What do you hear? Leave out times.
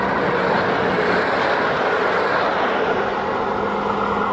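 An electric locomotive hauling double-deck passenger coaches approaches and passes close by on an electrified line.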